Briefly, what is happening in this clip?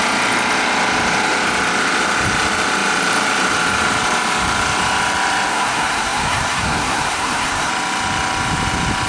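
Refrigerant recovery machine running steadily with a constant hum and whine, pumping refrigerant out of a window air-conditioner into the recovery tank.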